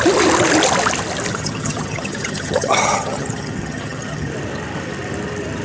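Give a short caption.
Sea water splashing and lapping close to the microphone held at the surface.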